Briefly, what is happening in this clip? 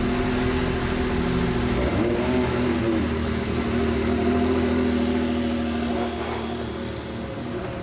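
Lamborghini Huracán EVO Spyder's 5.2-litre V10 running with a low rumble.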